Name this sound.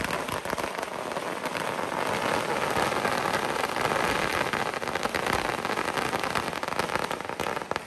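firecrackers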